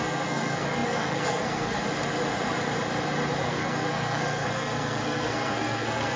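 Pork sinigang boiling in a wok over a wood fire: a steady hiss with a low steady hum underneath, the hum growing stronger about halfway through.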